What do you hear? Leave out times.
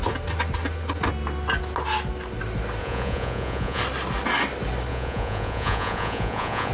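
Kitchen knife chopping on a cutting board.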